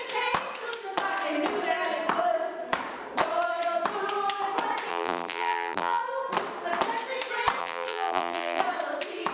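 A group of women stepping: sharp claps and heel strikes on a hard floor, several a second, under women's voices chanting.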